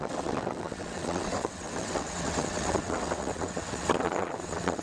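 BNSF diesel locomotives rolling slowly past at close range, their engines running with a steady low rumble and scattered short knocks from the running gear and rails.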